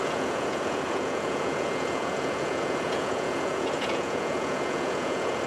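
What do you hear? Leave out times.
Tractor engine running steadily as it drives a three-point-hitch post hole auger through the PTO, boring into the soil, with a faint steady high whine.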